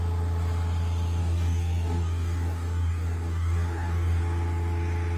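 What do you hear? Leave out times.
Tractor engine idling steadily, an even low drone with no revving.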